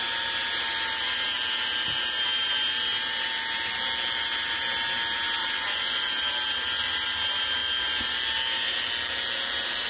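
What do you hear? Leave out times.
Handheld rotary tool with a small abrasive wheel on a mandrel, running steadily with an even whine.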